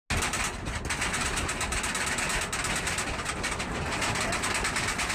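Roller coaster train running on its track: a loud, fast, steady clatter over a rushing noise, starting suddenly about a third of half a second in.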